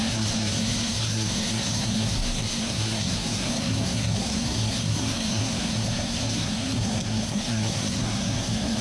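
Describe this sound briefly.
Food sizzling on a hot flat-top griddle as pieces of duck and onion are turned with tongs, over a steady mechanical hum with a low drone.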